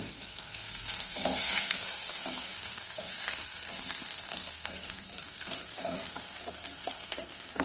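Halved shallots sizzling in hot oil in a nonstick pan, the tempering for sambar. A wooden spatula stirs them and scrapes and taps against the pan again and again.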